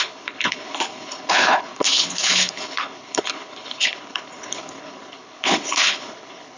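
Screen-protector packaging of cardboard and plastic being handled and unpacked: short bursts of crinkling and rustling with small taps and clicks, the loudest about one and a half seconds in and again near six seconds.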